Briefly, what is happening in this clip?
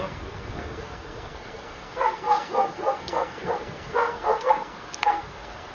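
A dog barking in quick runs of several barks each, the runs recurring through the whole stretch.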